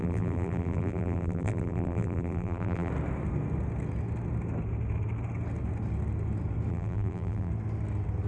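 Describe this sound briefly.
Snowmobile engine running while the sled travels along the trail.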